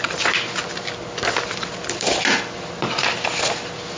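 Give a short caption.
Kitchen utensils being handled: a string of sharp clicks and knocks from a glass mixing bowl, spatula and parchment-lined metal cake tin, with soft paper rustling.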